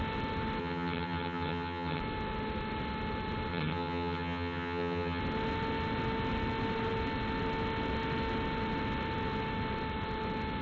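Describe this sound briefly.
An RC plane's motor and propeller, heard from a camera mounted on the Striker model.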